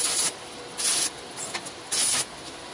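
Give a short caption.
Welder tacking a steel-tube frame.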